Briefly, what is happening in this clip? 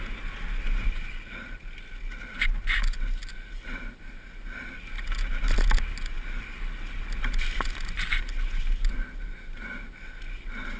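Downhill mountain bike rattling over a rough dirt trail, with a steady rush of tyre and wind noise.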